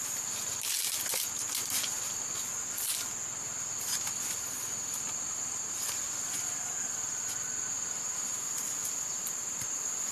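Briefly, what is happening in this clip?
Steady high-pitched insect drone, with scattered snaps and rustles of leafy plants being pulled and picked by hand.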